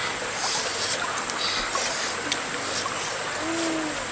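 A low hooting call near the end, rising slightly then falling away, with a fainter, shorter one about halfway through, over a steady background hiss.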